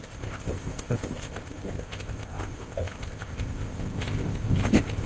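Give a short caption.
People eating rice and steamed tilapia with their hands off a banana leaf: scattered small clicks and smacks, under low, indistinct voice-like murmurs and a faint steady high-pitched tone.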